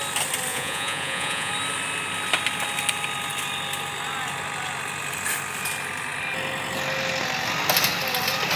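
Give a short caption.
JCB backhoe loader's engine running steadily with a whine as its backhoe arm pushes into a bamboo clump, with a few sharp cracks and snaps of bamboo stalks breaking at scattered moments.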